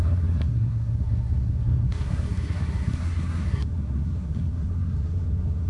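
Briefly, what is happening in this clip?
Low, steady rumble of a car passing close by, broken by a few abrupt cuts.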